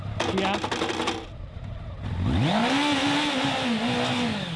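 Custom motorcycle's engine being started: a quick run of rapid clicks in the first second or so, then about halfway through it catches with a sharply rising note and is revved up and down in blips.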